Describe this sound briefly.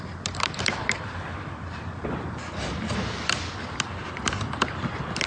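Irregular sharp clicks and taps of a finger handling the recording device close to its microphone, over a faint steady hiss.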